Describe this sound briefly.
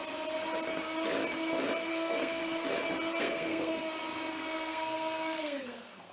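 Electric hand mixer running steadily with its beaters in thick cake batter, a whirring motor hum with a few knocks along the way.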